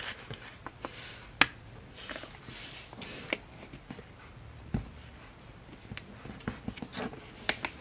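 A sheet of printer paper being folded and pressed flat by hand on a table: faint rustling with a few short, sharp clicks, the loudest about one and a half seconds in.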